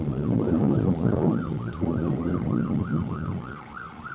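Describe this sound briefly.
Emergency vehicle siren in a fast yelp.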